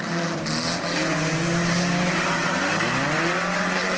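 Several old cars racing on a dirt figure-8 track, their engines revving up and down over one another, with overlapping rising and falling pitches.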